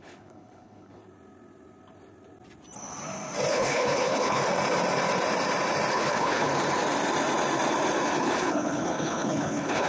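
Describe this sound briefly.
Wood lathe running while a drill bit in the tailstock chuck bores into a spinning walnut blank.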